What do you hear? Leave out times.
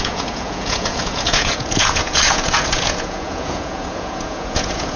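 Foil trading-card pack torn open by hand.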